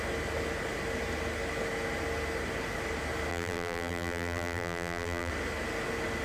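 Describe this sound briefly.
Excursion boat's engine heard on board.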